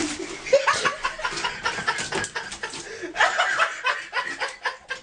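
A person laughing in quick, breathy bursts, over and over.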